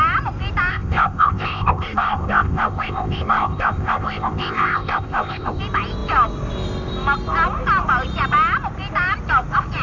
Speech > Solo speech
Woman sell squid and clam say 'Mực ống con bự chà bá một ký 80, mực ống nháy một ký 40, sò huyết một ký 40, sò huyết một ký 60, sò huyết một ký 70!'. Record use iPhone 7 Plus 2025.05.07 17:18